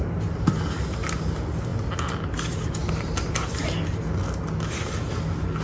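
Light plastic clicks and scrapes as the LatteGo milk container is handled and fitted onto a Philips 5400 espresso machine, over a low steady hum.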